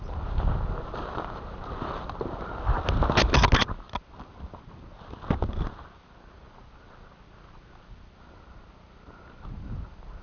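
Footsteps and the rustle and crackle of branches and undergrowth brushing past a body-worn camera as a player pushes through dense woodland brush, with wind-like rumble on the microphone. A louder burst of snapping and crackling comes about three to four seconds in, a shorter one near six seconds, then the steps go on more quietly.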